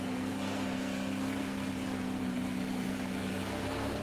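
GAZ-66 truck engine running hard at steady revs as the truck climbs a steep bank out of a pit.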